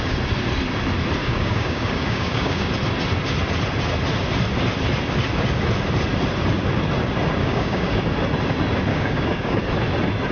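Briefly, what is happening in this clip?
A freight train's tank cars and covered hopper cars rolling steadily past, with the wheels clattering over the rails.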